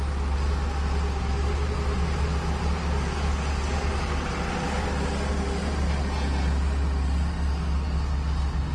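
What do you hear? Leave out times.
Steady low rumble of a car's engine and tyres on a wet road, heard from inside the cabin, with heavy trucks and buses running alongside in traffic.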